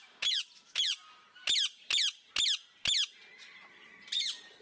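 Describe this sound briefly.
Ring-necked parakeets giving loud, shrill screeches in quick runs of three to eight calls, with pauses between the runs.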